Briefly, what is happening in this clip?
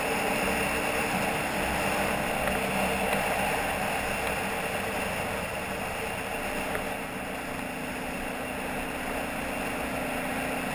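Motorcycle engine running steadily while riding a dirt track, under a constant wash of wind and tyre noise; the engine note drifts up and down a little with the throttle.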